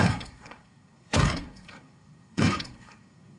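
Heavy pounding blows at a steady pace, four of them about a second and a quarter apart, each a sharp thud that rings off briefly.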